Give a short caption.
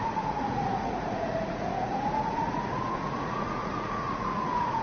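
Siren wailing.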